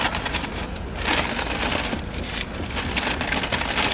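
Paper takeout bag rustling and crinkling in someone's hands as it is opened and the food inside is handled, in irregular scratchy bursts.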